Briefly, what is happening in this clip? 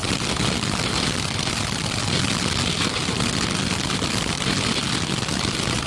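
Ground fountain firework (Great American Fireworks' Thomas Jefferson, G3001) spraying sparks: a steady hiss with rapid fine crackling.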